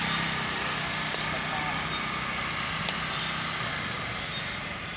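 A steady low motor hum under outdoor background noise, with one sharp click about one and a half seconds in.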